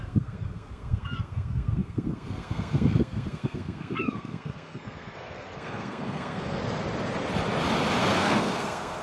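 Small sea waves breaking and washing up a shingle beach, one wash building to its loudest near the end and then easing. Wind buffets the microphone through the first half, and a bird gives several short calls in the first few seconds.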